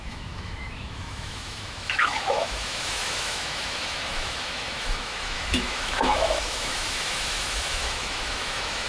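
Chicken pieces deep-frying in a pot of hot oil, a steady bubbling sizzle. A metal slotted skimmer stirs them, giving a few brief scrapes and clinks against the pot, the sharpest a little past the middle.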